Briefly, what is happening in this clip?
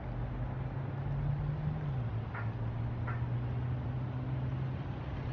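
A car engine running with a steady low hum over a low rumble.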